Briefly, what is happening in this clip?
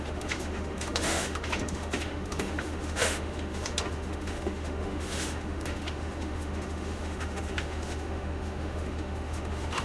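A dog lapping and smacking at a bowl: irregular wet clicks and slurps, a few of them louder, over a steady low hum.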